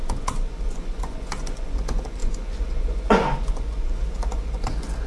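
Typing on a computer keyboard: irregular, quick key clicks as code is entered. A short breathy noise about three seconds in is the loudest moment.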